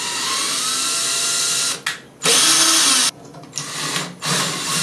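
Cordless drill driving a tap into the pre-drilled holes of a stainless steel band, the motor whining in several separate runs with short stops between them. Its pitch rises briefly just after the start.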